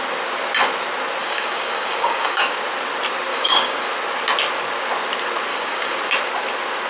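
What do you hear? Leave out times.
A person chewing food with the mouth closed.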